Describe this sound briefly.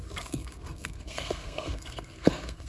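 Spatula stirring a thick ricotta-and-shredded-cheese mixture in a plastic mixing bowl: irregular soft squishing and scraping, with a few sharp knocks of the spatula against the bowl.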